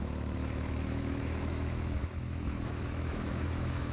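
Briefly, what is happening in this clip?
Go-kart's small engine running hard, heard close from onboard, its revs rising and falling through the corners.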